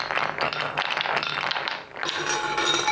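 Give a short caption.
Wooden balls rolling and clattering along a wooden block marble run's carved wavy track, clicking against each other and the wood in long runs of dense rattling.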